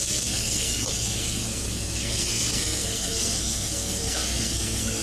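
Marinated jumbo scallops sizzling steadily on a hot gas grill grate, over a low steady hum, with a small tick about a second in.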